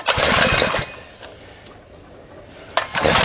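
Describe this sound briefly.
Small single-cylinder four-stroke engine run on hydrogen (HHO gas) being pull-started over and over.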